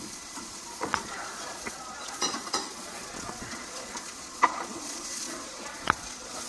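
Meat sizzling on a tabletop barbecue grill as its fat drips and flares in the fire, with a few sharp clicks of tongs and chopsticks against the grill grate.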